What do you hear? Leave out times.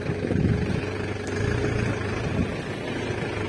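Insects chirping steadily.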